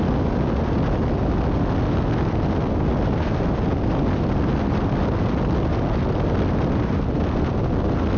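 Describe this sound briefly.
Steady low rumble of wind and tyre noise at highway speed, from a vehicle travelling alongside a semi-truck pulling a tanker trailer. No distinct engine note stands out.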